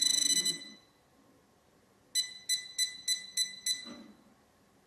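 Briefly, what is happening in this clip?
Deteknix Xpointer metal-detecting pinpointer giving its detection alarm.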